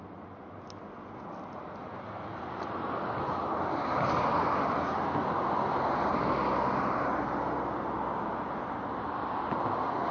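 Noise of a passing vehicle, building from about a second in, staying loud with a slight dip midway, and easing off near the end.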